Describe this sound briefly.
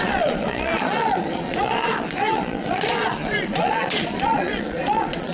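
Men shouting short, rising-and-falling calls over and over to urge on a pair of Ongole bulls dragging a stone block, over crowd voices.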